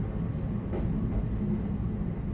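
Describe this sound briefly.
Running sound inside a KiHa 54 diesel railcar: the diesel engine drones steadily over the rumble of the wheels on the rails.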